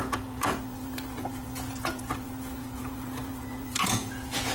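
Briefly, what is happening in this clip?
Irregular clicks and knocks from hands handling the open Yamaha KX300U cassette deck's plastic and metal parts, about ten in all.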